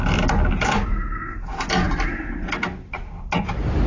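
Wire spade connector being pulled off and pushed onto a furnace control board's blower speed taps, giving a run of small irregular clicks and scrapes over a low steady hum. The blower is being moved one speed lower to cut airflow.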